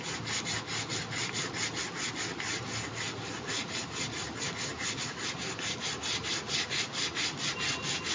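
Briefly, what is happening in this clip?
Sandpaper worked by hand along a forest red gum didgeridoo, making rapid, even back-and-forth rasping strokes on the wood.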